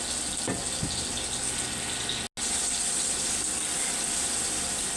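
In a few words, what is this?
frying food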